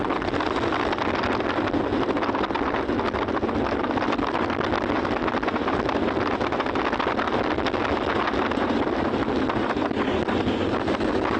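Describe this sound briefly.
Steady wind and engine noise from a motorcycle being ridden through traffic, with wind buffeting the microphone.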